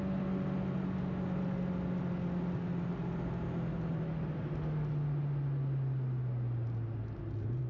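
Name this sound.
car engine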